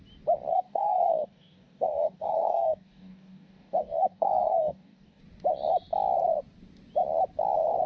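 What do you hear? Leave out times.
Spotted dove cooing over and over in short phrases of two or three notes, with faint high chirps of small birds.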